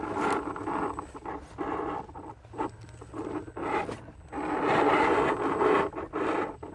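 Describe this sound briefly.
Electric drive motor and gears of an RC rock crawler whining in repeated on-and-off bursts as it is throttled while climbing rock.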